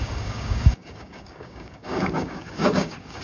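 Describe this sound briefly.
Zipper of a nylon sail bag being worked by hand.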